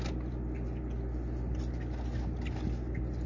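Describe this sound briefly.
Close-up eating sounds.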